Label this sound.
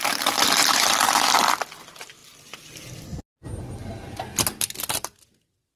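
crushed box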